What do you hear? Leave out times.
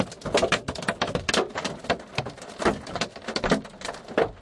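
Hailstones pelting down on hard surfaces, a dense, irregular clatter of many sharp impacts that does not let up.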